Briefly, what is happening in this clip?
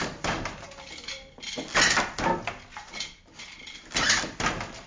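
Old wooden hand loom being worked.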